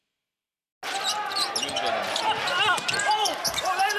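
Silence for about a second, then live basketball game sound cuts in: a basketball bouncing on the hardwood court, with short squeaks and voices in the arena.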